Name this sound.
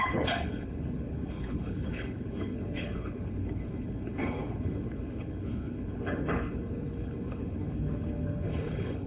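slurping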